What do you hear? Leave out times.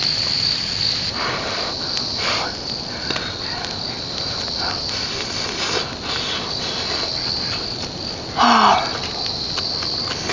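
Crickets chirping in a continuous high trill, with scattered light clicks of metal tongs and a grill.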